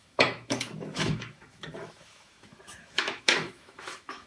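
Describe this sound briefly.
Hands handling a carved wooden relief panel and a small carving bit: a string of short, irregular knocks, taps and brushing rubs on wood, with a few small clicks.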